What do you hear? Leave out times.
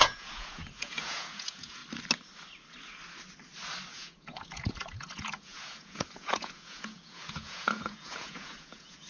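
Metal camp cookware being handled: a pot and its gripper clink on a spirit-burner stove set.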